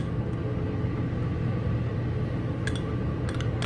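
Steady low hum of a ship galley's ventilation and machinery, with a few faint clicks from a spoon at the stockpot near the end as tomato paste is added.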